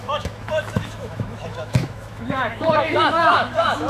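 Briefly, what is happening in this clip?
Footballers shouting and calling to each other during play, in several loud bursts, with a few sharp thuds of a football being kicked.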